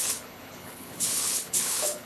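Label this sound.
spray gun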